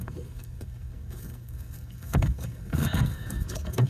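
A worn-out factory car speaker being worked loose and lifted out of its rear-deck opening: a sharp knock a little past two seconds in, then its metal frame scraping and rustling against the deck, with another click near the end. A low steady hum lies underneath.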